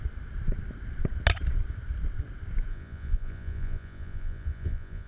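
Wind buffeting the camera microphone on a ship's open deck: a gusting low rumble with a steady faint hum underneath, and one sharp click about one and a half seconds in.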